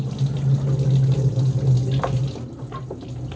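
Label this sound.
coolant draining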